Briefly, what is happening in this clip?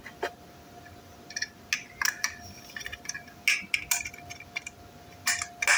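Small plastic toy-train parts and small screwdrivers being handled and set down on a tabletop: scattered light clicks and taps.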